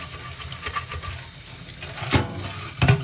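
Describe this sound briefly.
Cold tap water running into a stainless steel sink as a paint-stripped magnesium chainsaw engine housing is rinsed and scrubbed, with repeated knocks and clatters of the part against the sink.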